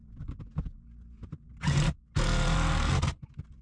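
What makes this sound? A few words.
cordless drill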